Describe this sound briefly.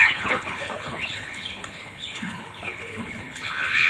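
A flock of domestic ducks quacking.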